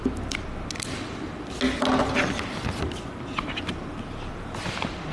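Close-miked paper handling at a lectern: a pen scratching and the clicks and rustles of sheets being picked up and shuffled, loudest in a cluster about two seconds in, with a low thump near the end.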